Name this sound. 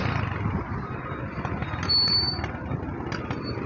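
motorcycle engine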